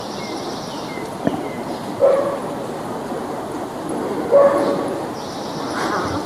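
Two short barks about two seconds apart, with a faint high chirring heard twice behind them.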